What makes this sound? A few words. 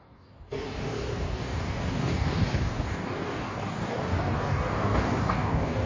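vehicle traffic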